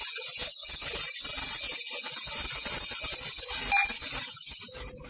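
Roco H0 Mallet model locomotive running on roller test stand rails, its motor and gear drive giving a steady high whirring hiss. A single sharp click comes about four seconds in, and the running sound dies away about a second later.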